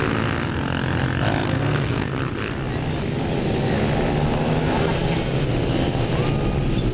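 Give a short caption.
Pit bike and small dirt bike engines racing past one after another, revving up and down so the pitch rises and falls as each bike goes by.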